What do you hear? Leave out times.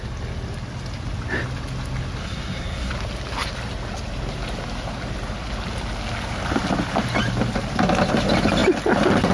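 Lifted Jeep Grand Cherokee WJ crawling down a muddy trail at low speed.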